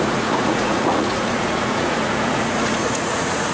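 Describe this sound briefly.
Plasser & Theurer SFM Compact ballast regulating machine working on track: a steady engine hum under a dense hiss and clatter. The sound shifts in character several times as the shots cut between the plough, the sweeping unit and the stabilisers.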